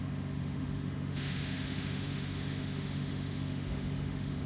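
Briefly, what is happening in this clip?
Oxygen-fed ozone generator setup running: a steady low mechanical hum.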